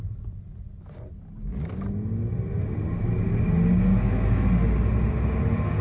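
Exhaust of a first-generation Lexus IS300's 3.0-litre inline-six (2JZ-GE), running through an aftermarket Flowmaster resonator and the stock muffler, in gentle driving. It eases off briefly about half a second in, then climbs in pitch and grows louder as the car accelerates, settling into a steady drone.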